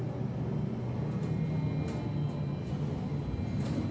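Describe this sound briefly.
Cabin noise of a VMZ-5298.01 trolleybus under way: a steady hum from the electric drive with faint high tones over road and tyre noise.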